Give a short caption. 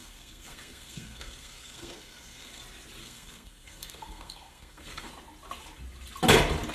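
Irregular knocks, clinks and clatter over a steady hiss.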